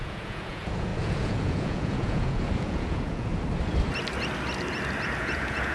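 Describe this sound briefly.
A mixed flock of shorebirds and gulls calling on the mudflat over a low rumble.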